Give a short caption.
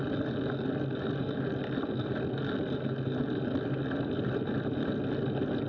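Knobby-tyred mountain bike rolling along a dirt and gravel trail.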